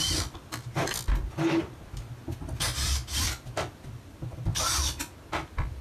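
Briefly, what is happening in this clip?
A cordless drill-driver is handled and worked at a wall switch box: scattered clicks, taps and rubbing, with a few short bursts of noise.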